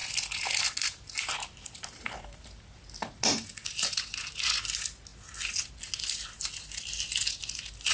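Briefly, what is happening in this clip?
Plastic piping bags crinkling and crackling as they are squeezed, pressing glitter slime out onto a slab of clear slime.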